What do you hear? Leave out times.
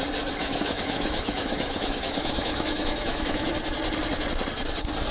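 Moped built up as a steam locomotive running off down the road, giving a fast, even chuffing with a loud hiss like a steam engine under way.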